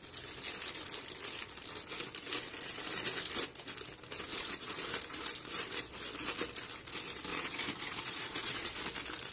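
Thin clear plastic packaging bags crinkling and rustling continuously as hands dig the figure's parts out of them.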